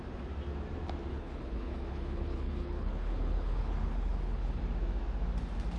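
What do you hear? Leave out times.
Street ambience of road traffic: a steady low rumble of cars going by.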